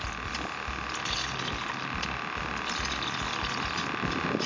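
Steady hiss and bubbling from the oxygen line aerating a bucket of live minnows, dotted with small ticks and splashes as a bottle of dye is squeezed into the water.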